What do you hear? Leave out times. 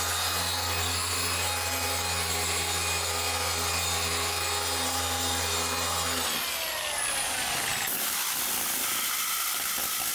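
Electric machine polisher running steadily on a car hood's paint.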